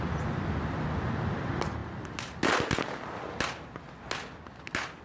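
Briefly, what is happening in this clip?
Lump of sodium metal reacting on the surface of pond water.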